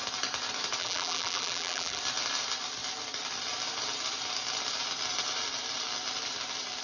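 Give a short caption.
Arc welding on steel.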